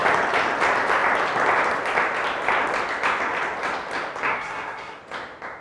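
Audience applauding, a dense patter of many hands clapping that thins out and fades over the last few seconds.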